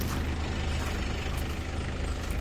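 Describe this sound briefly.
A vehicle engine idling steadily.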